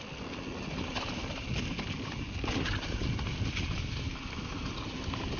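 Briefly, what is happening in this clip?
Pivot Mach 5.5 full-suspension mountain bike riding over dirt singletrack: a steady rumble of tyres on the trail and wind on the microphone, with scattered knocks and rattles from the bike.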